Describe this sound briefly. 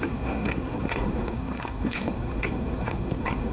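A person chewing a mouthful of stuffed cabbage roll close to the microphone, with scattered short wet mouth clicks and smacks.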